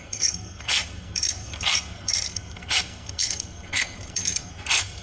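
Hand tools working on a bare Audi 3.0T V6 engine block: sharp metallic clinks, each with a short ring, about two a second at a steady pace.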